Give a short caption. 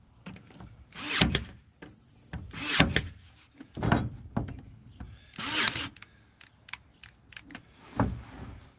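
Ryobi 18V One+ AirStrike cordless 18-gauge brad nailer driving brads into a wooden strip, one sharp shot per trigger pull in sequential mode.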